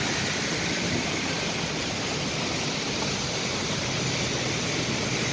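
Steady hiss of heavy rain on a flooded street, with traffic driving slowly through the standing water.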